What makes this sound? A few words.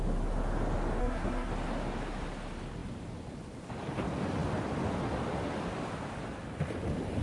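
ocean waves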